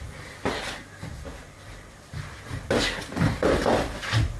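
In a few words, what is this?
punches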